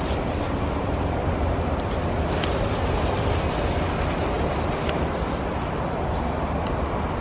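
Wood fire burning in an open barbecue pit, a steady low rush with scattered sharp crackles. A bird gives a short falling chirp several times.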